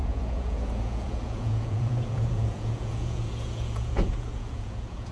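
Idling car engine, a steady low rumble, with one sharp knock a little past the middle.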